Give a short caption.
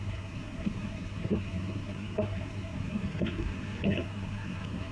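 Soldering iron reflowing cold and cracked solder joints on a laptop power adapter's circuit board.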